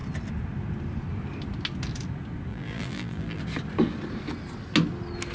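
Steel hand tools clinking against the rear shock absorber's upper mount: needle-nose vise grips and metal knocking and scraping in a handful of sharp metallic clicks, one with a brief ring about one and a half seconds in.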